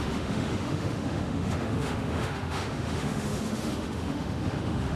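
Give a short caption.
Double-stack intermodal freight train rolling past at speed: a steady low rumble of steel wheels on rail, broken by many quick clicks as the wheels cross rail joints.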